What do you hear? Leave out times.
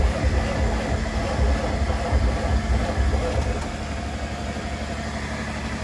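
Truck engine idling steadily.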